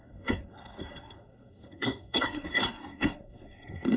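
About five sharp clicks and knocks, scattered and irregular, from a fluorescent tube and its fixture being handled, over a faint steady hum.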